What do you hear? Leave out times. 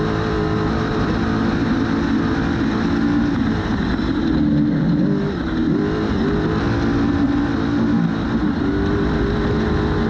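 Trophy truck engine running hard while racing, heard from on board, its pitch rising and falling as the truck accelerates and lifts.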